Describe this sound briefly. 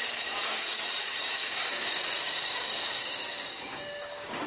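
Tokyo Metro Chiyoda Line train at a station stop with its doors closing.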